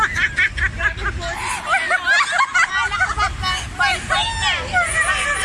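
Many voices shouting and talking over one another, the riders and onlookers of a spinning amusement ride, with a low rumble underneath.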